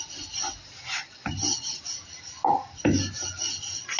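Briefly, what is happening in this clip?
Wooden rolling pin rolling back and forth over stuffed flatbread dough on a wooden rolling board: a quick, even run of rubbing strokes.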